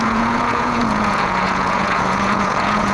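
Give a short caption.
Dirt-track race car engine running hard, heard from a camera mounted on the car, its pitch stepping up and down.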